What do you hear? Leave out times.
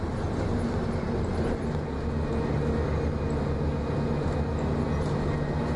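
A 2004 Gillig Low Floor 30-foot transit bus heard from inside the cabin while driving: a steady engine and drivetrain drone with road noise, holding a fairly even pitch.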